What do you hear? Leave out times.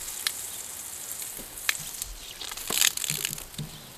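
Garden hose spraying water onto a grass pen, a faint steady hiss broken by scattered sharp clicks and crunches.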